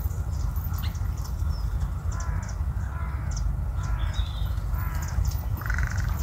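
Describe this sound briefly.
Hoofbeats of a horse trotting on a rubber-chip arena surface.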